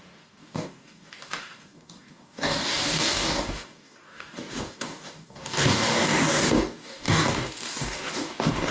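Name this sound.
box cutting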